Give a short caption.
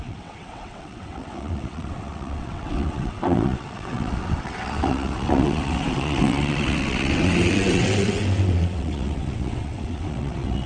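Light diesel trucks driving off a ferry's bow ramp onto a steel dock plate, their engines running as they come closer.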